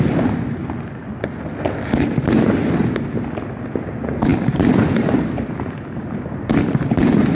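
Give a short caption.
FIREBALL XXL PXB3613 16-shot, 50 mm fireworks battery firing shot after shot.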